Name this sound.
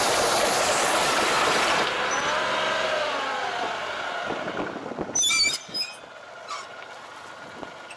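tractor implement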